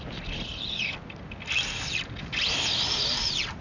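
Fly reel's drag whining as a hooked bonefish runs and pulls line off, in three spells with the pitch rising and falling.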